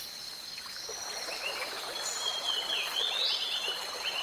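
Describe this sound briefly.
Rainforest ambience: a steady high insect drone.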